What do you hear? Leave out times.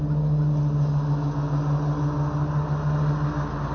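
A steady low motor hum, holding one even pitch, over a light hiss.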